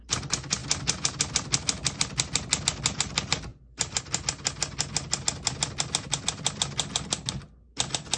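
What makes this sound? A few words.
typewriter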